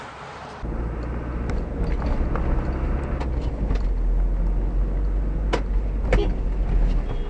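Car cabin noise picked up by a dashcam: a steady low engine and road rumble that starts abruptly about half a second in, with a few sharp clicks partway through.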